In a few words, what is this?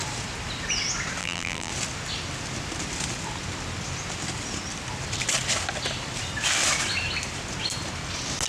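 campfire stick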